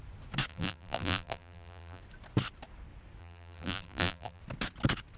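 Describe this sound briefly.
Irregular metallic clinks, taps and knocks of tools and small parts being handled on a metal workbench while an automatic transmission is taken apart, some louder clacks in clusters.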